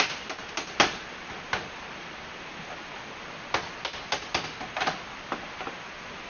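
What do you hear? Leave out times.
Hammer strikes fixing split-bamboo floor slats.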